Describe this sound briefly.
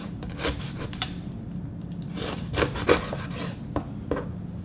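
Chef's knife cutting a raw chicken wing apart at its joints on a wooden cutting board: faint scattered scrapes and soft knocks of the blade against bone and board.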